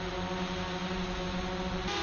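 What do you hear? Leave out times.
Two small quadcopter drones hovering, heard in turn as a steady multi-tone propeller buzz. A DJI Mavic Mini plays first, with higher, whinier tones.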